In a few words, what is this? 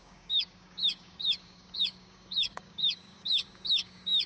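chick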